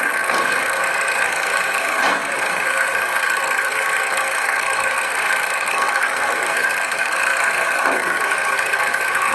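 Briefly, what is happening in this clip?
A steady, loud machine hum, like a motor running.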